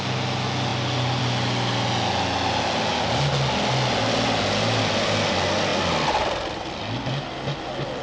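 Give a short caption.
International Harvester farm tractor's turbocharged diesel engine running at full throttle under heavy load, pulling a weight-transfer sled.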